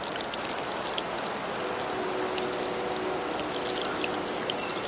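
Water running steadily out of the open, cut end of a line of drip tape onto the soil, as the line is flushed of dirt before its end cap goes on.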